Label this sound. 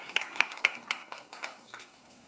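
audience applause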